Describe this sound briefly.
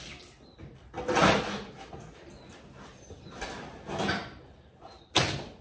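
A shovel scraping over a wet concrete floor as muck is scooped up, a few separate strokes.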